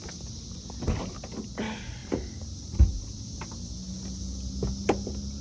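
Cicada chorus, a steady high-pitched drone, with a few sharp knocks and thumps over it, the deepest about three seconds in.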